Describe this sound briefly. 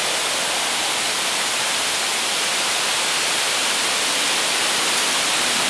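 Steady rushing noise of river water flowing.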